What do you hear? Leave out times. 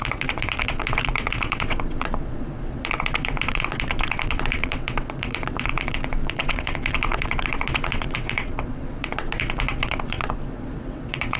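Fast typing on a Wind Studio Wind X98 mechanical keyboard with JWK Hoshizora linear switches, lubed with Krytox 105/205 mix and filmed.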